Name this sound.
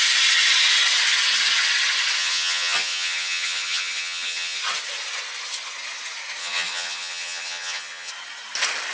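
frying oil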